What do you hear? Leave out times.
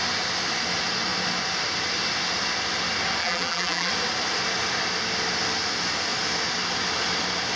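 Turboprop engines of a Dornier 228 running at ground idle: a loud, steady rushing noise with a constant high whine that does not change.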